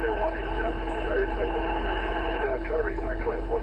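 Upper-sideband HF voice transmission from oceanic air traffic control, heard through a Yaesu FT-710 receiver: a voice in band noise and static, its audio cut off above about 3 kHz, with a steady low hum underneath.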